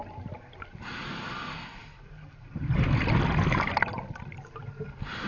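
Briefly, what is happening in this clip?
Scuba diver breathing through a regulator underwater.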